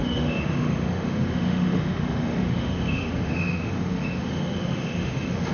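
Open box wagons of a freight train rolling past at speed, a steady rumble broken by many short, high-pitched squeals from the wheels.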